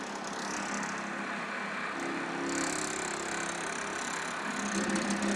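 Computer-controlled automatic pattern sewing machine running, the needle stitching steadily while the motor-driven frame moves the template under the head. A low motor hum comes and goes twice over the steady machine noise.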